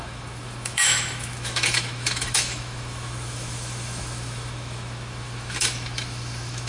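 A sharp metallic knock about half a second in, ringing briefly, as the steel pipe is struck to break a glass platter free, followed by a few lighter clinks and knocks as the platter is set into the annealing kiln. A steady low hum runs underneath.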